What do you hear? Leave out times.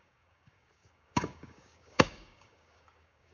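Two axes splitting firewood rounds: about twenty sharp, uneven strikes of the blades into wood, some in quick pairs, with split pieces knocking together and dropping after several of them.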